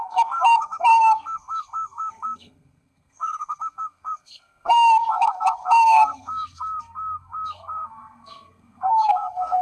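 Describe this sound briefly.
Zebra dove (Thai 'Bangkok' perkutut line) cooing: rippling, trilled coo phrases repeated again and again.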